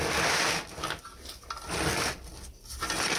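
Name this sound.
chain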